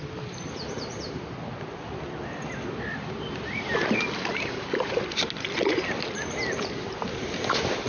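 Water splashing and sloshing at the bank as a hooked carp is played close in and drawn toward a landing net, with a few sharp knocks and splashes around the middle. Small birds chirp in short high phrases.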